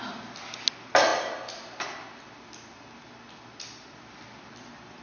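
Several knocks and clunks of a small wooden-topped table being handled and set down on a hard floor, one loud clunk about a second in followed by lighter taps.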